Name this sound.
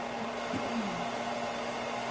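hair dryer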